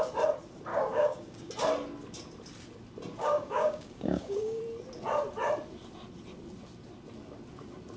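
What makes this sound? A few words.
puppy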